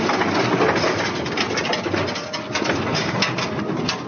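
Heavy steel-mesh cage on casters rolling and rattling as it is pushed over pavement toward a metal loading ramp: a continuous rough rumble with many small clanks.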